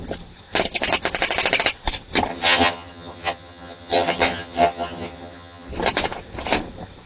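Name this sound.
metal handling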